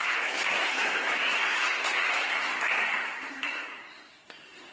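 A small audience applauding as a speaker comes to the lectern. The clapping dies away about four seconds in.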